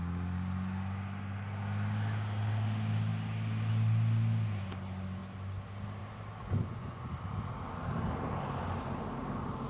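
A motor running with a steady low hum that fades out about four and a half seconds in, followed by a rough low rumble with a single knock about six and a half seconds in.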